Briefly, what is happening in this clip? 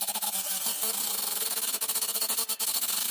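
Cordless drill boring holes through cabinet doors and drawer fronts for handle screws.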